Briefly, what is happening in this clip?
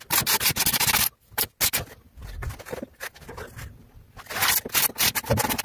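Small trowel scraping tile adhesive off a hand board and spreading it across a ceiling, in quick irregular scraping strokes with short pauses.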